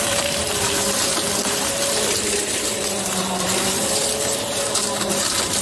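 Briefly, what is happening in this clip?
Hoover upright vacuum cleaner running with a steady hum that wavers slightly in pitch, its brushroll sucking up a pile of fluff mixed with small hard bits that crackle and rattle through the nozzle.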